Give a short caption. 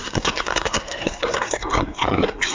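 Close-up crunching and chewing of powdery freezer frost: a dense, continuous run of small, crisp crunches as mouthfuls of the soft frost are bitten off and chewed.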